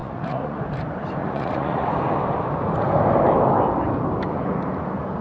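A vehicle passing by, its tyre and engine noise swelling to a peak about three seconds in and then fading.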